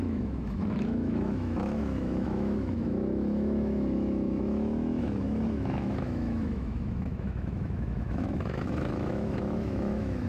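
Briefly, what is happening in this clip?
ATV engine running hard, revving up and down repeatedly as the machine works over rough, slippery ground.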